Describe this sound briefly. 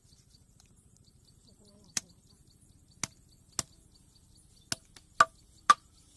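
A large steel knife chopping raw chicken into pieces on a wooden log.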